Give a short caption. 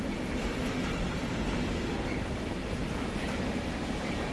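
Freight train passing through the station.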